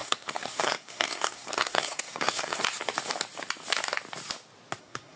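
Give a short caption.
Paper crinkling and crackling as a handmade paper blind bag is opened and the puffy paper squishy inside is squeezed and handled: dense runs of sharp crackles with short pauses between them.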